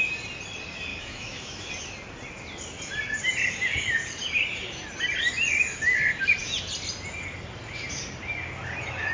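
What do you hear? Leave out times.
Songbirds singing: short, warbling, up-and-down chirping phrases that come in clusters.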